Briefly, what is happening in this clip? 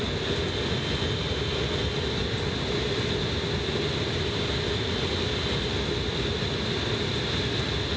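Steady cabin noise inside an Embraer ERJ-175 airliner descending on approach: the drone of its General Electric CF34-8E turbofans mixed with rushing airflow, holding an even level throughout.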